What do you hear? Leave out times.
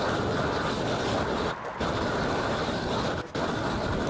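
Propane roofing torch burning with a loud, steady roar as it heats a torch-down modified-bitumen roll to melt its tar onto the roof. The roar cuts off abruptly and comes back several times.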